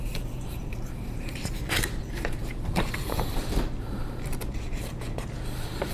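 Handling of a small paper booklet and a cardboard card-game box: pages rustling and turning, with scattered short clicks and taps, the sharpest about two seconds in and another near the end.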